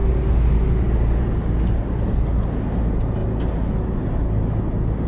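Steady rumble of a diesel truck driving at highway speed, heard from inside the cab, with road and wind noise in a sandstorm and a few faint ticks.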